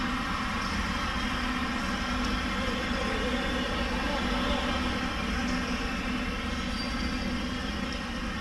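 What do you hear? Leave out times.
Steady mechanical hum.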